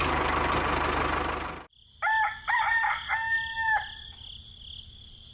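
A small electric motor whirs steadily for about two seconds and cuts off. A rooster then crows once, in three parts ending in a long held note.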